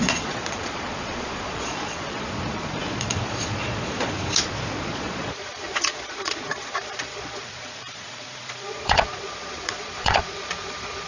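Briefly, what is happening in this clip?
Light taps and clicks of a metal ruler and a marker pen being handled and lined up on a card.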